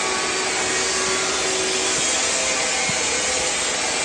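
Gas burner firing under a drum blender-mixer machine, giving a steady, even hiss with a faint hum underneath.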